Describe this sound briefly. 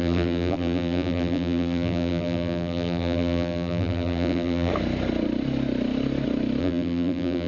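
Yamaha Warrior 350 quad's single-cylinder four-stroke engine being ridden hard, its pitch rising and falling continuously with the throttle.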